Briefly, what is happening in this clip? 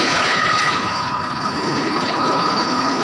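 Foam cutting machine running with a steady mechanical noise and a thin whine.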